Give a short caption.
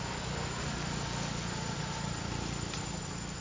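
Insects droning steadily at a single high pitch.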